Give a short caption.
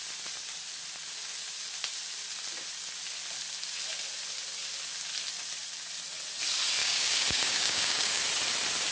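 Garlic, onion and red pepper sizzling in oil in an aluminium wok, with a metal spatula scraping and clicking against the pan as they are stirred.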